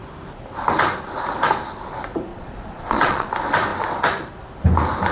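Chain of a TITAN TTL758CHN electric chainsaw being turned by hand around its guide bar to check the tension, giving a series of short, irregular metallic clicks and clatters. A dull thump comes about five seconds in.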